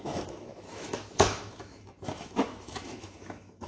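A cardboard toy box being handled and opened and a clear plastic tray sliding out of it, with a run of short rustles and clacks. The loudest knock comes about one and a half seconds in.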